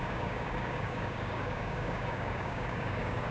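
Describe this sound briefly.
Steady low hum with hiss, unchanging throughout, with no separate events.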